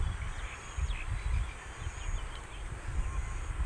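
Wind buffeting the microphone in gusts, with a few short bird chirps near the start and about a second in.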